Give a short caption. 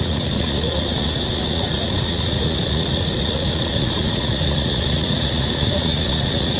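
Steady outdoor background: a continuous high-pitched insect drone, typical of a cicada chorus, over a low rumble, unchanging throughout.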